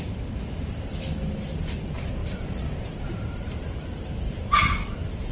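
Steady low outdoor rumble with a thin high hiss, and one short high-pitched cry about four and a half seconds in.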